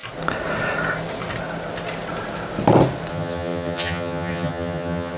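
One lead of the power supply's output protection diode being cut, shorted after reverse connection to a battery: a single sharp snap about three seconds in. A few faint handling clicks and a faint steady hum are also present.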